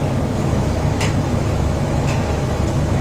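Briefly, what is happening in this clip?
Bosch Serie 8 heat-pump tumble dryer running a duvet load: a steady low hum from the drum motor and heat-pump compressor.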